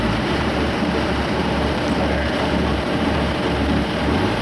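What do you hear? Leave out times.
Tow truck's engine running steadily as it powers the winch pulling a pickup out of mud.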